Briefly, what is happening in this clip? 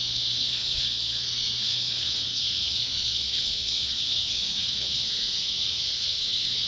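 A dense dawn chorus of many birds chirping at once: a continuous, high-pitched chatter of countless overlapping calls with no pause.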